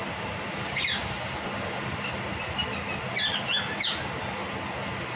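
Cockatiel giving short, shrill squawking calls: one, then a quick run of three a couple of seconds later. Typical of attention-seeking calling.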